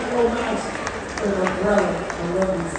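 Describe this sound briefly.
Indistinct voices of people talking in a large hall, with a few faint light ticks.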